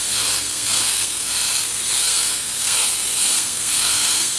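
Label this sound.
airbrush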